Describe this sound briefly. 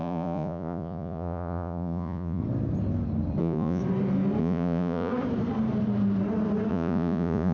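Renault 5 rally car's engine revving hard through the gears, its pitch climbing and dropping again and again as it accelerates and lifts off.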